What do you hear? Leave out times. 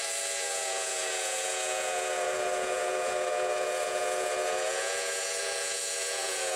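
Steam locomotive's chime whistle blown long and loud, several notes sounding together over a hiss of steam.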